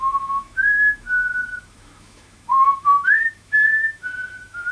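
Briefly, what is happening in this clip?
A person whistling a tune in short phrases of quick, gliding notes, with brief pauses between the phrases.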